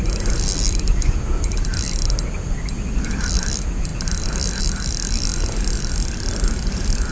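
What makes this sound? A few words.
insects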